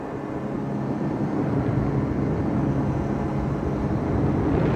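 Powered paraglider's rear-mounted engine running in flight, mixed with heavy wind rush on the microphone; it grows louder about two seconds in.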